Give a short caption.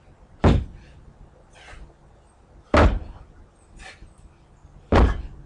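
Dumbbells knocking down onto a wooden deck during push-ups with rows.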